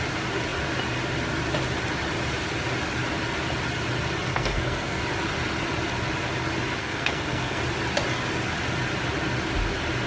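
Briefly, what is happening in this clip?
French beans and minced meat sizzling steadily in a wok as they are stir-fried.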